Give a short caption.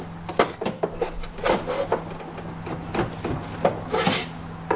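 Hand tools and parts clunking, clicking and scraping in a car's engine bay as a component is worked loose, with irregular knocks over a steady low hum.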